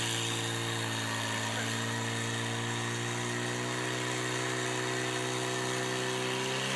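Portable fire pump's engine running flat out at steady high revs, under load as it drives water through the attack hoses; the revs climb a little near the end.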